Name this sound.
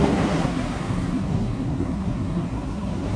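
rushing noise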